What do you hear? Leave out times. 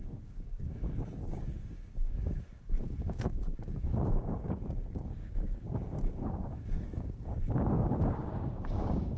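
Wind buffeting the microphone in a loud, uneven low rumble, with scattered sharp clicks of stones underfoot as someone walks over loose limestone rock.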